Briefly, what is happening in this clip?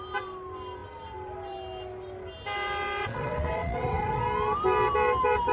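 Many car horns honking and held at once in a slow-moving car convoy, over the rumble of engines and traffic.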